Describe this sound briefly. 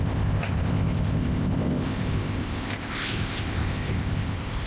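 Road traffic running close by.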